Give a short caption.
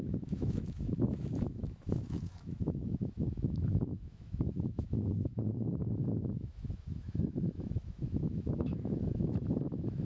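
Loud, low rustling and rubbing from gloved hands handling a freshly dug coin right at the microphone.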